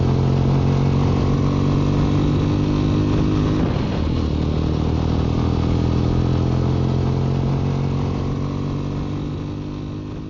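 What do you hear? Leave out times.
Motorcycle engine running steadily at cruising speed.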